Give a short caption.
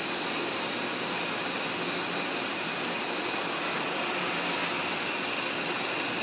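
Hwacheon C1 CNC turning center rough-turning the outside diameter of an AL 6061 aluminium part, with a steady machining noise under high whining tones.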